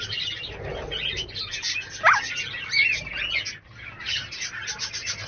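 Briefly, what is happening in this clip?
Aviary flock of caged pet parrots and budgerigars chirping and chattering without pause in a dense, high-pitched chorus.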